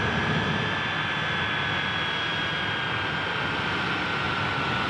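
Boeing RC-135W Rivet Joint's four CFM56 (F108) turbofan engines running at taxi power: a steady rushing hiss with a high whine that drifts slightly lower in pitch.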